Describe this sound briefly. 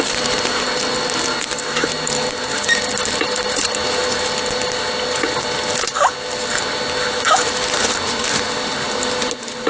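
Small irregular clicks, taps and scrapes of plastic parts being handled as the tender of a Roco BR 01 104 model steam locomotive is uncoupled, unscrewed and its plastic body pulled off the chassis.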